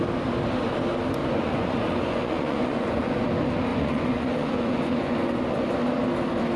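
LNER Class 91 electric locomotive hauling its train at low speed, giving a steady electric hum of several held tones over continuous wheel-on-rail noise.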